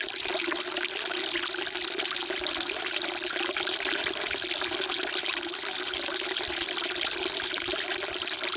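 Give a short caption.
Water pouring in a steady stream from a spout into a stone water trough (sugwak), splashing without a break.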